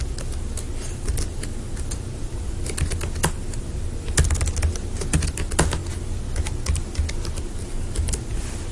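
Computer keyboard typing: irregular, quick keystrokes as a password is typed and then typed again, over a low steady hum.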